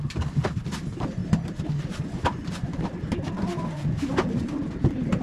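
Pigeons cooing, with sharp scrapes and taps of a steel notched trowel spreading tile adhesive on a wall.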